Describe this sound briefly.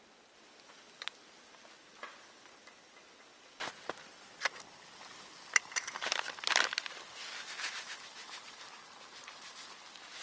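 Wood campfire crackling and popping in irregular clusters of sharp snaps, with quiet stretches between them.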